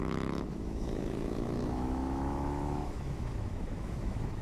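BMW R18's big boxer twin, breathing through a Jekill and Hyde valved exhaust, accelerating under throttle. Its pitch rises, breaks off briefly about half a second in as it changes up a gear, climbs again, then levels off about three seconds in.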